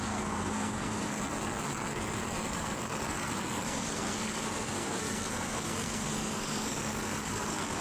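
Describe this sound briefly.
Motorcycle engine running steadily while riding in traffic, with heavy wind noise on the microphone over it.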